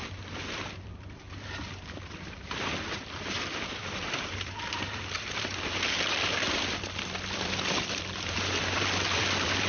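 Dry, dead yucca leaves rustling and crackling as the plant is grabbed and moved by hand, in several swells, loudest about two-thirds of the way in and near the end.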